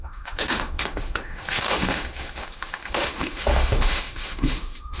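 Foil wrapper of a 2023 Topps Chrome baseball card pack being torn open and crinkled: an irregular run of crackles with a few sharper rips.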